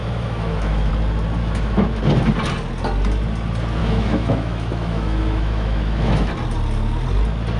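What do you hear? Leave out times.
Kubota tractor's diesel engine running steadily, with a few brief knocks over it.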